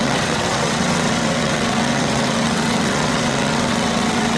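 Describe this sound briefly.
Kohler Pro 16 hp riding-mower engine running steadily after a carburettor cleaning. A mild surge remains, which the owner puts down to dirt still in the low-speed idle jet.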